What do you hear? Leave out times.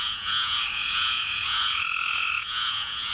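Chorus of many frogs calling at a pond after heavy rain.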